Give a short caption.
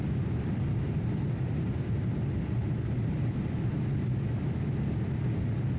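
Steady cabin noise of a Boeing 787-8 airliner in flight, heard from inside the cabin: a constant low rush of engine and airflow noise with no distinct events.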